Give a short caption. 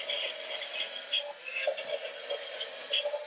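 Remote-control AT-AT walker toy walking: its small electric motor and gearbox whirring.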